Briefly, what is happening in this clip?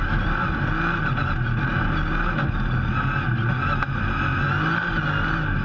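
Rally car engine running hard under load on a loose dirt stage, revving up and down, heard from inside the stripped cockpit along with steady road noise.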